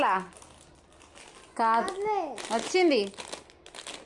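A high-pitched voice in three short phrases with gliding pitch, and faint crinkling sounds in the gaps between them.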